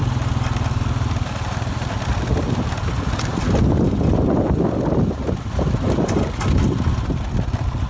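Honda ATV engine running at low, steady speed, then louder and uneven from about halfway through as the quad rides over rough, snowy ground.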